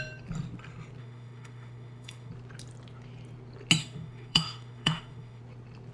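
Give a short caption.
Eating utensil clinking against a bowl of stew, about seven light strikes.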